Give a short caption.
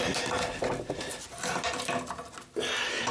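A screwdriver prying and twisting at a Dremel-cut nut on a chrome flush elbow, metal clicking and scraping in short bursts.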